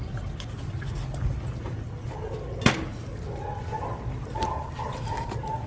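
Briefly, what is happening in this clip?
Knife working and pulling the thick skin off a porcupine puffer fish on a plastic cutting board: soft wet handling sounds and scattered clicks.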